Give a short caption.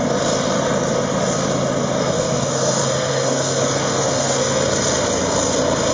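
A lashup of diesel freight locomotives approaching and passing close underneath, their engines running in a steady drone that grows louder as they near.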